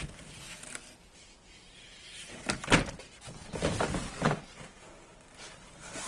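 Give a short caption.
Cardboard and pleated air filters being handled: patches of scraping and rustling.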